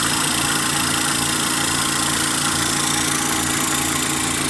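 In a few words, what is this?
suction machine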